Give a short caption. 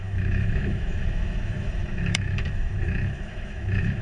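Four-wheel drive's engine working in low gear as it crawls up a rocky track, its pitch and level rising and falling with the throttle. Knocks and clatter from the vehicle bouncing over the rocks.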